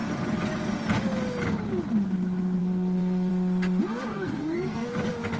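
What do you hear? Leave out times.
Yutong ZK6831HGA city bus engine heard from the driver's seat, its revs climbing and dropping again several times as the bus drives.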